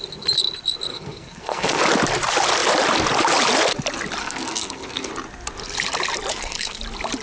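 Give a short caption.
A small hooked fish splashing and thrashing at the water's surface in irregular bursts as it is drawn in to the bank.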